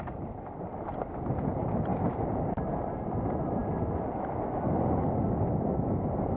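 Steady wind buffeting a moving action camera's microphone, with rumble and a few faint knocks from travelling fast over a rough cobbled path.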